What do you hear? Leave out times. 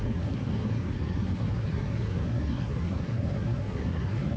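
Jet airliner cabin noise on the descent to landing, heard at a window seat beside the engine: a steady low rumble of engine and airflow with a faint steady hum.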